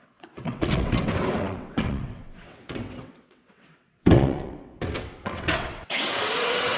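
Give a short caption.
A power tool whirring in short bursts while bolts are backed out of an excavator seat base, with metal clanks.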